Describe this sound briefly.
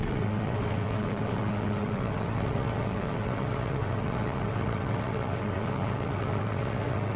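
Portable bandsaw mill's engine running steadily under load as the band blade cuts through a log.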